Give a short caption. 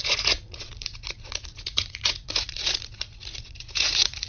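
Foil wrapper of a Pokémon card booster pack being torn open and crinkled by hand: a run of crackling tears and rustles, with several louder rips.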